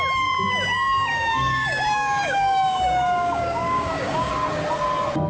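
Fire truck sirens: one wail falls slowly and steadily in pitch while a second siren yelps in fast repeating swoops over it. Both cut off suddenly near the end.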